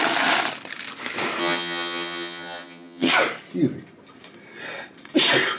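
Sealed foil card packs rustling and crinkling as they are handled, then a person sneezing twice, about two seconds apart, the sneezes being the loudest sounds.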